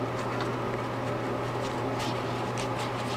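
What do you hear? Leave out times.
A steady low hum, with faint soft clicks here and there from hands patting and shaping sticky tapioca dough into a flat round.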